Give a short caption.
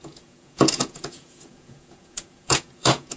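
Irregular small clicks and taps of a screwdriver and wire ends being worked into the screw terminals of a small dimmer board, some a little louder than others. A faint steady hum runs underneath.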